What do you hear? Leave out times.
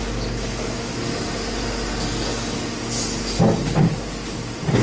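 Steelco VS6/2 steam sterilizer running with a steady hum.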